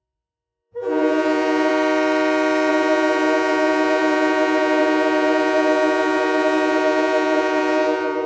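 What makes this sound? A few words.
goal horn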